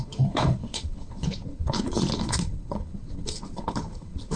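Irregular crackling and rustling from handling a blood pressure cuff over a paper exam drape, with a few sharp crackles that may be the cuff's Velcro.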